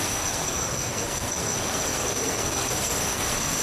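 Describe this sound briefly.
Night-time insect chorus in the forest: a steady high-pitched trill over a low, even hiss.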